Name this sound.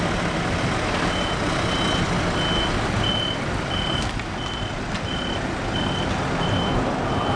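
reversing alarm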